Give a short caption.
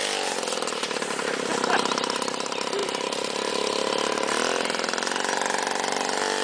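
Monowheel's engine running, its pitch rising and falling as it is throttled.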